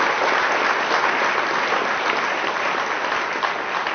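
Audience applause from a hall full of people clapping, steady and then dying away near the end.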